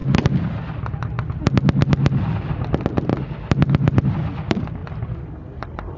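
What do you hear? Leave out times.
Blank gunfire in a mock WWII firefight: several short bursts of automatic machine-gun fire with scattered single rifle shots between them.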